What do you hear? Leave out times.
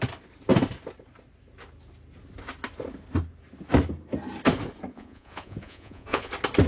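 A long run of irregular knocks, thuds and scrapes as 200 Ah lithium iron phosphate batteries are set down, pushed and shifted into place in a plywood battery compartment.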